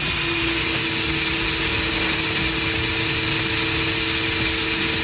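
Handheld electric drill boring into a flat steel bar, its motor running at a steady speed with a constant whine.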